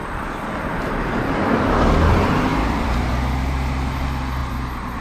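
A motor vehicle passing: tyre and road noise swells to a peak about halfway through and then fades, with a low steady engine hum for a few seconds around the peak.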